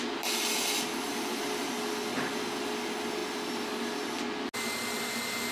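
TIG welding arc on a stainless steel exhaust pipe, sealing a crack: a steady buzzing hum, with a sharp crackle right at the start and a second crackling burst lasting about half a second just after. The sound drops out for an instant near the end and picks up again with a faint, thin high whine over the hum.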